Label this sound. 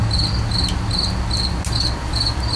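cricket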